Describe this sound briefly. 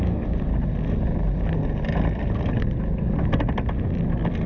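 Wind blowing hard across the microphone over the rush of water along the hulls of a Hobie Cat 16 catamaran sailing fast.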